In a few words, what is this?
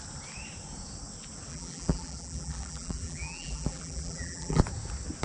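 air rifle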